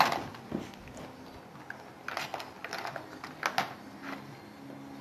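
Felt-tip markers clattering against each other and a plastic case as they are handled: light clicks in two short clusters, one near the start and one a couple of seconds in.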